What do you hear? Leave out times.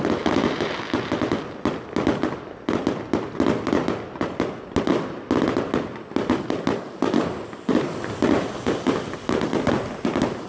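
Aerial fireworks going off in an unbroken barrage.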